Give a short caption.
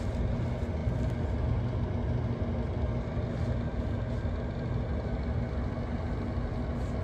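Steady low mechanical hum with a faint constant tone in it, unchanging throughout.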